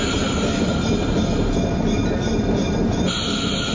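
Steady rumble of a moving diesel locomotive heard from its cab, an ALCO RSD-1, with engine and wheel-on-rail noise as the train rolls slowly along the track. A high hiss swells twice, about a third of half a second in and again near the end.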